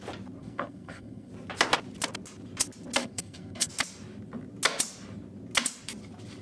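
Pneumatic nailer firing nails into a Valchromat fibreboard panel: about a dozen sharp shots in quick, uneven succession, mostly from about one and a half seconds in.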